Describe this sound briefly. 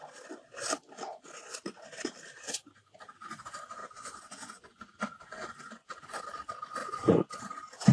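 Steel blade scraping and shaving a laminated Douglas fir handle in a run of short, irregular strokes.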